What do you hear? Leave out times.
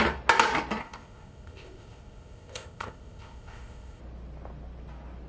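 The metal drip-tray grate of a De'Longhi espresso machine set into place with a short rattling clatter.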